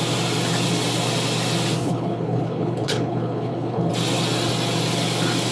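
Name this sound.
water tap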